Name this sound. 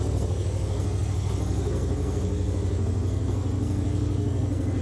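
car engine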